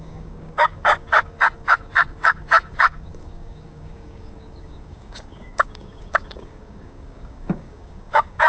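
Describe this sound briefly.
Hand-held turkey call worked in a series of yelps to see whether a wild turkey answers: four spaced notes.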